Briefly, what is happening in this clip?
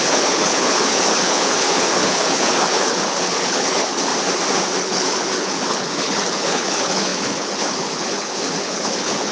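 Floodwater churning and splashing against a moving suburban electric train as it ploughs through flooded tracks.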